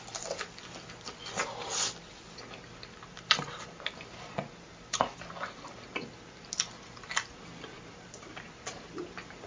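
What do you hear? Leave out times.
Chewing and biting into fried chicken wings, with irregular wet mouth clicks and lip smacks.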